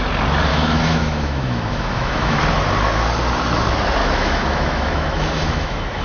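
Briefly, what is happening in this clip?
Bajaj Rouser 200NS single-cylinder motorcycle engine running under way, its pitch rising and falling with the throttle, over wind and road rush and passing traffic.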